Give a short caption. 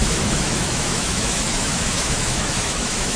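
Rain falling steadily, with low rolls of thunder swelling and fading several times.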